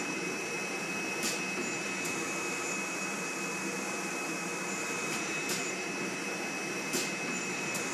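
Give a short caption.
Jinbao flat-bed screen printing machine running.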